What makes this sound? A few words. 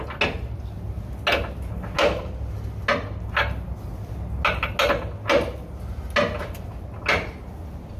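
ratchet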